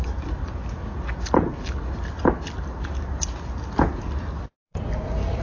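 Fresh cherries being bitten and chewed close to the mouth: a few sharp, crisp crunches about a second apart over a steady low rumble. The sound cuts out briefly near the end.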